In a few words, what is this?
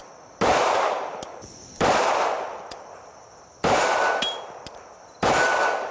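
pistol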